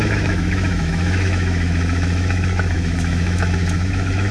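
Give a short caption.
Pagani Huayra BC's twin-turbo V12 idling right after a cold start, holding a raised, steady fast idle.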